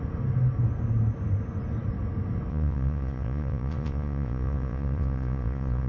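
Cockpit noise of a Bombardier Challenger 350 business jet rolling along the runway after landing: a steady low rumble from the wheels and airframe, with a faint steady high whine from the twin turbofans. A single sharp click about three and a half seconds in.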